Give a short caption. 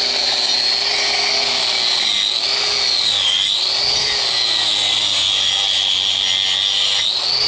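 Electric angle grinder with a trimming disc running continuously on a cow's hoof during hoof trimming. Its whine sags in pitch each time the disc bites into the horn, several times through the stretch, and recovers between passes.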